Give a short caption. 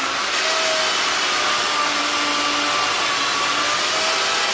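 Corded Makita electric chainsaw cutting into a wood block, its motor pitch wavering as the chain bites and eases.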